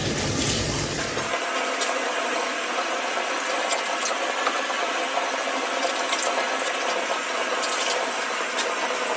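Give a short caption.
Water running steadily from a tap into a sink.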